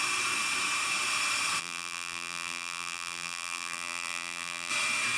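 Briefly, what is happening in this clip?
CNC router's electric spindle running at high speed with a fine tapered bit carving a wood relief: a steady high whine over the hiss of cutting.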